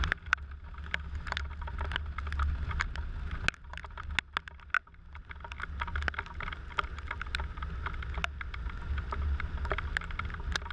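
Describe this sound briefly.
Riding noise from a Suzuki Burgman 650 maxi-scooter at speed in heavy rain. A low wind rumble buffets the microphone, tyres and spray hiss on the wet road, and many sharp ticks come from raindrops striking the camera.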